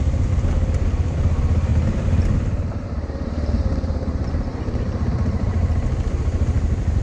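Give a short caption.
Motorcycle engine running steadily at low speed while riding a gravel track.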